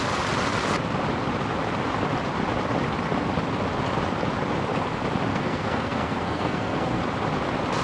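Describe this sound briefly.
Heavy downpour pelting a tent flysheet: a dense, steady hiss of rain.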